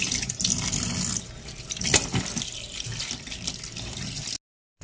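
Tap water running into a stainless steel sink over a pile of small crabs being rinsed by hand, with a few sharp clicks and splashes as they are handled. The sound drops out completely for a moment near the end.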